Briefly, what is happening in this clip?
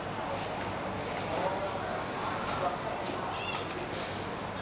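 Busy shop ambience: indistinct background chatter over a steady rumbling hum, with a few short clicks and knocks.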